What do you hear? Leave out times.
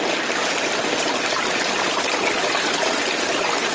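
Water trickling and splashing steadily, an even rushing hiss flecked with tiny drips.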